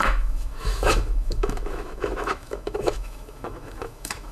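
Trading cards handled and flipped through by hand: light scrapes and soft clicks of card stock sliding against card, with one sharper click about half a second in.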